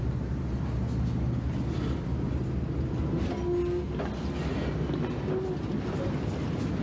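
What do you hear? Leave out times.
Diesel freight locomotive running at low speed as it moves a boxcar past, with wheels clicking over rail joints and brief wheel squeals.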